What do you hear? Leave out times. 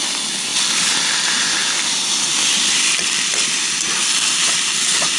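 Steak and diced vegetables sizzling in a frying pan on a propane camp stove, with the tongs now and then clicking against the pan.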